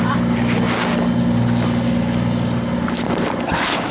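Sailing yacht's inboard engine running steadily under way, with a hiss of wind and water and a few light knocks near the end.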